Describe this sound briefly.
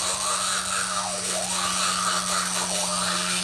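Electric toothbrush buzzing while teeth are brushed, its tone shifting as the head moves around inside the mouth.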